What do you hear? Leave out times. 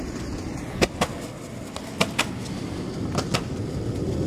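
Skateboard wheels rolling on a concrete sidewalk with a steady rumble, broken by a series of sharp board clacks.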